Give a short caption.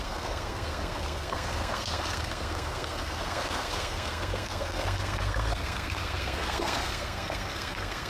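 Shallow salmon creek running steadily over stones, with occasional splashing of salmon struggling upstream through the shallows.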